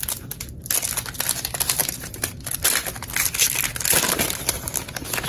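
Foil wrapper of a Panini Prizm trading-card pack being torn open and crinkled as the stack of cards is pulled out, in irregular crackles with the loudest crinkle about three and a half seconds in.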